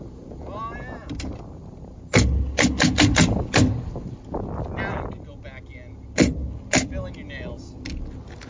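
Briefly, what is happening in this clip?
Pneumatic coil roofing nailer firing nails through asphalt shingles.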